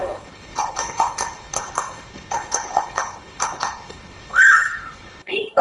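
African grey parrot giving a string of short, speech-like syllables in small groups, with one louder, higher call about four and a half seconds in.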